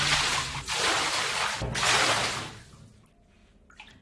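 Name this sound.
water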